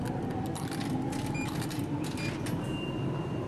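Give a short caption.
Coins dropping into a snack vending machine's coin slot.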